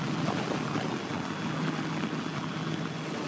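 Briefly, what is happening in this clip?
Align M480L multicopter's electric motors and propellers humming steadily in flight, a constant whir with several held tones.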